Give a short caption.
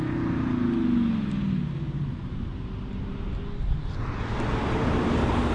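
Audi cars driving past one after another, their engines accelerating. Each car's engine note rises as it pulls up and drops in pitch as it goes by.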